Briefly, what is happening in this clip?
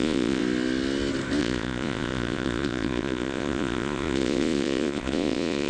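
KTM 300 XC two-stroke dirt bike engine running under load, its revs rising and falling again and again as the throttle is worked.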